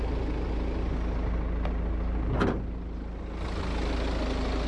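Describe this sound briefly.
BMW TwinPower Turbo engine idling steadily, heard up close in the engine bay.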